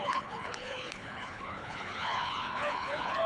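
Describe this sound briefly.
Many voices of girls' lacrosse players and people on the sidelines calling out over one another on an open field, with no single speaker clear.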